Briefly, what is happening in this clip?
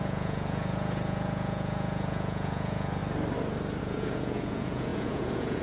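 A 2006 Craftsman YS4500 lawn tractor's engine running steadily, heard up close.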